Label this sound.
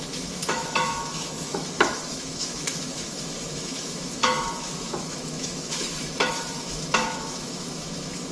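frying bacon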